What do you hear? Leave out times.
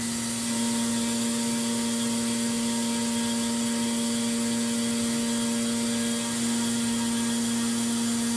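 CNC vertical milling machine's spindle and end mill cutting a large, flat, thin metal plate: a steady low tone with a constant high hiss over it.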